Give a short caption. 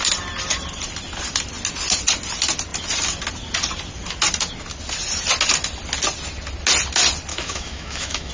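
Thin bamboo strips clicking and clacking against each other in irregular runs of sharp taps as they are handled and woven by hand.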